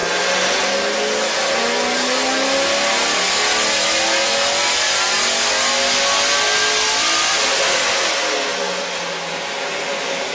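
2001 Camaro SS's LS1 V8 making a full-throttle dyno pull, the engine and exhaust note climbing steadily in pitch for about eight seconds. Then the throttle shuts and it drops back to a lower, steady running sound.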